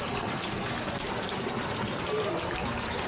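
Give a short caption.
Steady rush of running water in the stone basin of an old village wash house, with faint voices behind it.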